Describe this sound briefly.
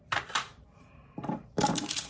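Small clear plastic drill-storage containers clicking and knocking together as they are handled and set into a plastic storage tray, with rustling of small plastic bags of round resin diamond-painting drills. The clicks come at an uneven pace.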